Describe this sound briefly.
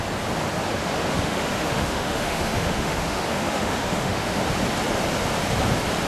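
Ocean surf breaking and washing up a sand beach: a steady rush of waves.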